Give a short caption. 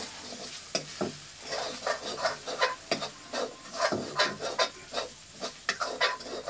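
Metal ladle scraping and clinking against a steel wok, stirring food frying in hot oil that sizzles underneath.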